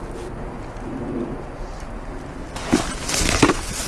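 Mostly quiet at first; then, from about three seconds in, a run of loud, irregular cracking and crunching knocks as an upturned black bucket gives way under a foot stepping onto it, the foot going right through into the creek water.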